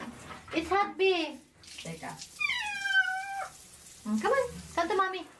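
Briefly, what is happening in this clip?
A domestic cat meowing over and over in long, drawn-out calls that rise and fall in pitch, upset at being shut in the bathroom for a bath.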